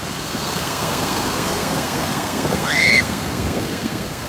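Ocean surf breaking and washing up the beach, a steady rushing that swells slightly, with one short high-pitched cry, rising then falling, about three seconds in.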